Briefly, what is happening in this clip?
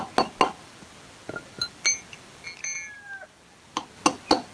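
Hammer blows on a steel drift set in a Swaraj 744 FE tractor's front wheel hub, working the wheel bearing's race.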